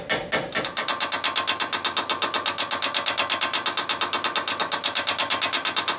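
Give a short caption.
Hammer lightly tapping a new rear axle seal into the axle tube, worked around the seal's edge.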